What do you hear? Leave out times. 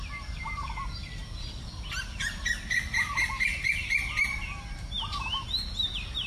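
Birds calling outdoors.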